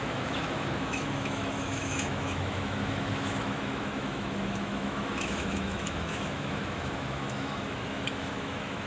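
Steady background hum and noise, with faint light clicks and taps of steel propeller-shaft tubes being slid together and handled.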